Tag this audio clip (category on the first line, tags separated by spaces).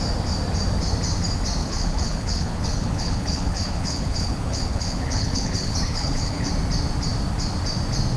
Soundscapes > Nature
data-to-sound alice-holt-forest raspberry-pi field-recording weather-data soundscape artistic-intervention phenological-recording natural-soundscape modified-soundscape sound-installation Dendrophone nature